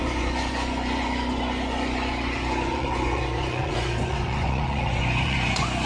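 A motor running with a steady mechanical hum, and a single sharp click near the end.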